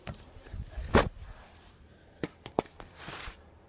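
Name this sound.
marble run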